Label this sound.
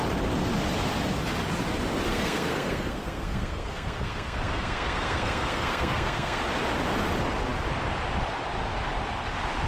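ocean waves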